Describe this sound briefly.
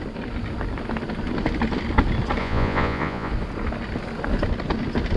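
Mountain bike riding over a rough trail: a steady clatter of the tyres crunching over stones and the bike rattling.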